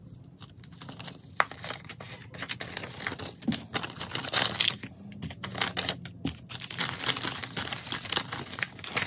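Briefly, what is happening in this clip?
Paper banknotes handled by hand: folded bills crinkling and rustling in a steady run of small crackles as they are straightened out and sorted into piles.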